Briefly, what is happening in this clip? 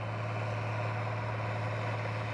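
Diesel engine of an International Harvester four-wheel-drive tractor running steadily under load while pulling a tillage implement.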